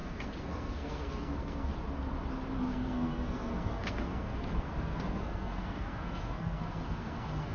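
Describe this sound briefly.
City street ambience.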